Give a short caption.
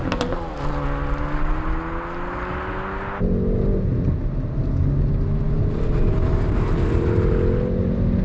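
Hyundai i30 N Fastback's turbocharged 2.0-litre four-cylinder engine accelerating hard, the revs rising in long sweeps and dropping back at gear changes. A few sharp exhaust pops are heard in between.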